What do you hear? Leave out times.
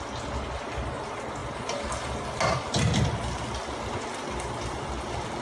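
Thin slices of beef frying in oil in a wok, a steady sizzle.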